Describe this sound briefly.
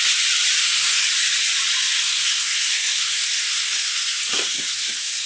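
Wet ginger, tomato and green chilli paste sizzling in hot mustard oil in a kadai as it is fried and stirred with a spatula.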